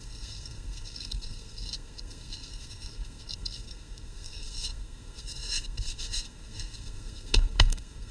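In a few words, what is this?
hands rubbing soil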